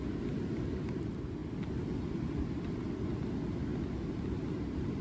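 Steady low rushing of a nearby mountain creek.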